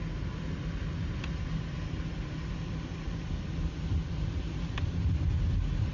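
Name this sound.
car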